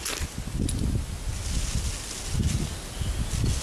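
Low, uneven rumble of wind buffeting the microphone, swelling a few times, with a light rustle over it.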